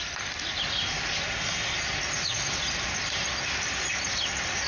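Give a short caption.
Outdoor ambience with birds chirping on and off over a steady low background noise.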